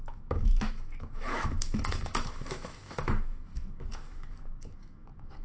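A cardboard trading-card box being handled and torn open: packaging tearing and rustling, with scattered sharp clicks and knocks as it is set down and worked open.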